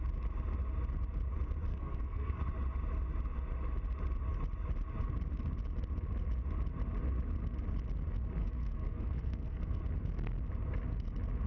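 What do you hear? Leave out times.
Wind buffeting a bicycle-mounted camera's microphone on a fast road descent: a loud, steady low rumble of rushing air.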